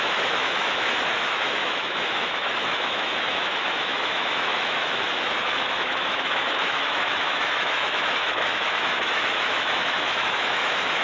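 Steady, even rushing noise inside a BMW E36 M3 race car at speed, with no clear engine note standing out.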